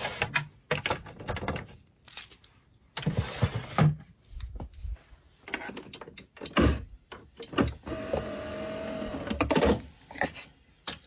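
Clicks and rattles of a plastic capsule drawer sliding and a pod being handled, then a Nespresso Vertuo coffee machine closing with loud clicks and its motor whirring in two short runs.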